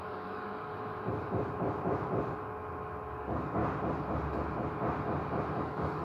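A steady hum with two held tones, under uneven low rumbling that starts about a second in.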